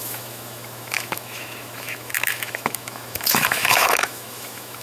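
Handling noise from the recording camera being grabbed and moved: scattered rustles and clicks, the loudest cluster a little before the end, over a faint steady hum.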